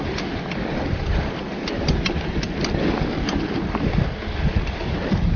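Mountain bike tyres rolling through loose, deep sand, with wind on the microphone and many scattered sharp clicks and rattles.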